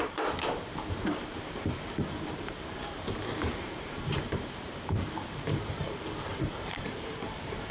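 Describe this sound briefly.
Irregular small knocks, taps and rustles from five-week-old puppies playing with a cardboard box, a cardboard tube and toys.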